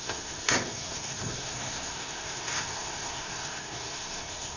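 A steel spoon knocks twice against a stainless-steel kadai in the first second. After that the tomato gravy sizzles steadily as it cooks in the pan.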